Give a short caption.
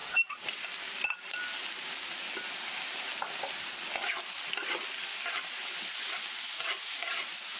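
Duck pieces and dried red chilies sizzling in hot oil in a wok, with a metal spatula scraping and clanking against the wok as the food is stir-fried.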